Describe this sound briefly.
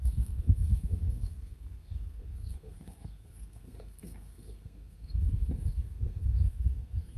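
Goats bleating faintly now and then, with gusts of wind rumbling on the microphone.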